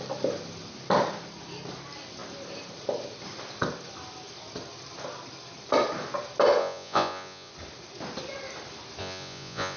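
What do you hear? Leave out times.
A pestle pounding boiled, mashed bananas in a stainless-steel pot for nilupak.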